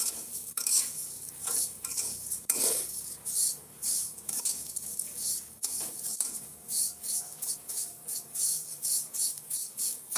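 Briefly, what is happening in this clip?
Metal spatula scraping and stirring thin wheat vermicelli in ghee around a steel kadhai, in quick regular strokes with the dry strands rustling and a light sizzle under them. The vermicelli is being roasted in ghee until it turns golden-reddish.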